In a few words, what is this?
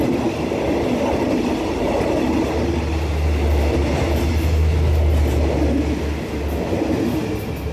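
passenger train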